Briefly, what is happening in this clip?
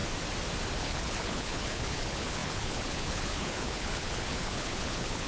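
Roar of the Horseshoe Falls at close range.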